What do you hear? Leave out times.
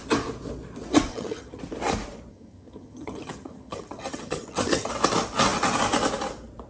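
Retractable utility knife cutting through a corrugated cardboard box.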